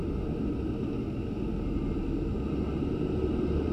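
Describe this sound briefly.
Diesel engine of a Hino hauling dump truck approaching, a steady low rumble that grows gradually louder as it comes closer.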